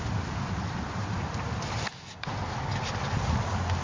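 Wind buffeting the microphone: a steady low rumble, with a short break a little over two seconds in.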